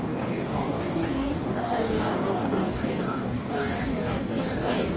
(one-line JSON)
{"title": "Montreal: Berri-UQAM bus terminal - Berri-UQAM bus terminal", "date": "2009-02-22 06:00:00", "description": "equipment used: Zoom H2", "latitude": "45.52", "longitude": "-73.56", "altitude": "27", "timezone": "America/Montreal"}